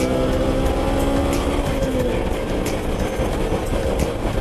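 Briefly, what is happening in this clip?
Motorcycle engine under way.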